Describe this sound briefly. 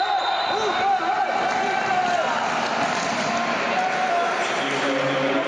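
Live youth basketball play in a large sports hall: the ball dribbling on the hardwood court, with players' and bench voices calling out throughout.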